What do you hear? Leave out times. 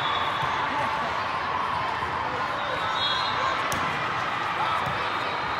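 Volleyball hall ambience: a crowd of voices chattering and calling in a large, echoing hall, with ball contacts from the rally on court.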